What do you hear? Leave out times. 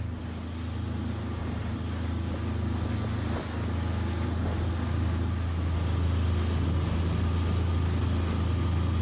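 Fishing boat's engine running at cruising speed, a steady low drone, with water rushing past the hull and some wind on the microphone.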